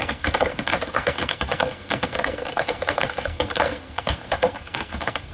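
A cat raking its claws over a corrugated cardboard scratcher, in quick, irregular scratching strokes.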